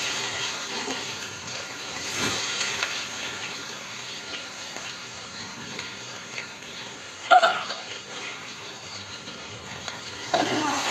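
Chopped onions sizzling in hot oil in a steel pot: a loud hiss as they go in at the start, settling into a steady, quieter frying hiss. About seven and a half seconds in, a short metallic ring as a steel plate knocks against the pot.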